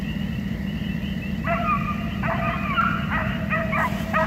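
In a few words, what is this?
hound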